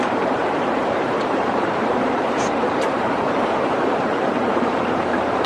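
Steady rushing of a stream running over rocks, with a few faint clicks and one sharp click near the end.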